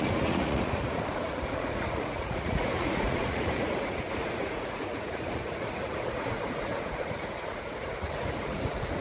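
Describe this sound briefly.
Sea waves washing and breaking over low rocks along the shore, a continuous surf that swells and eases.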